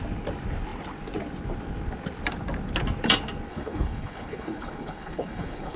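Wind buffeting the microphone on a small fishing boat, with a faint steady hum underneath and a few light knocks about two to three seconds in.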